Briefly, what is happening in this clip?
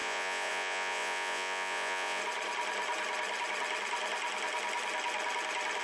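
Huxtable hot air (Stirling-type) model engine running steadily, its moving parts giving a fast, even mechanical clatter.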